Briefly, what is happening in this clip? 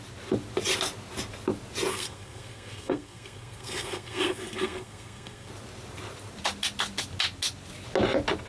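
Hands mixing flour into pizza dough in a stainless steel mixing bowl: scattered scrapes, rubs and knocks of fingers and bowl against the metal and the table.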